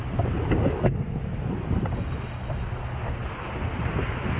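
Wind buffeting the microphone in a steady low rumble, over small surf waves breaking and washing up a sandy beach.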